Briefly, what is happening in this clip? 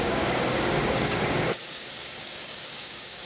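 Makino V22 vertical machining center running inside its enclosure: a steady, loud hiss of air or coolant spray with machine hum.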